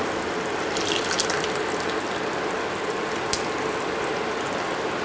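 Mashed tur dal being poured from a steel pot into a pan of simmering masala: a soft, wet pouring over a steady low hiss and hum, with a couple of faint clicks.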